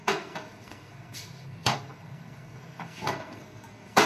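Kitchen clatter of a stovetop sandwich toaster being handled over a gas burner: its metal plates and handles knocking, about five sharp knocks with the loudest near the end.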